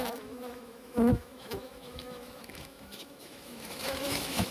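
Honey bees buzzing around an open hive, with a close, wavering wingbeat hum at the start that fades away. A loud thump about a second in, and a lighter knock near the end.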